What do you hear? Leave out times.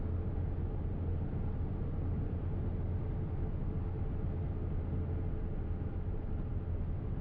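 Steady drone inside the cabin of a Mitsubishi-engined medium bus cruising at speed: deep engine hum mixed with tyre and road noise, unchanging throughout.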